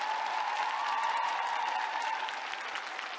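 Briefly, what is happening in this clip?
Arena audience applauding.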